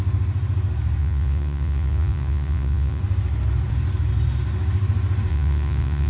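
Small single-cylinder street motorcycle engine idling steadily with an even low putter.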